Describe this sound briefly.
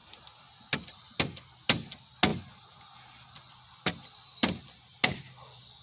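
Nail gun firing fasteners into the wooden wall of a raised garden bed.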